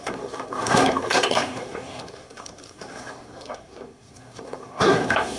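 Cables and a gloved hand rubbing, scraping and clicking against a steel desktop PC chassis as the front-panel cable is worked loose. There are a few sharp clicks about a second in, and louder, busier scraping from about five seconds in.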